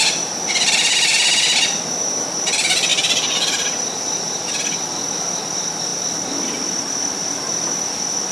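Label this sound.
animal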